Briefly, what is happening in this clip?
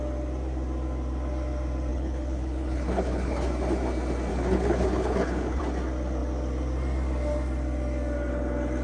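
Tractor engine running steadily, with a high tone that comes and goes.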